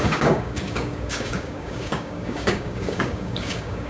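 A few faint knocks and taps from someone moving about and handling things, the two loudest just after the start, then scattered lighter taps.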